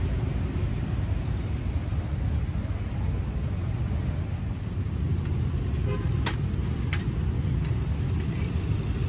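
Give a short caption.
Steady low rumble of road traffic.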